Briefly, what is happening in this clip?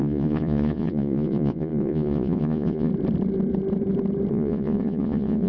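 Zero FX electric motorcycle under way: a loud, steady rumble of wind and road noise.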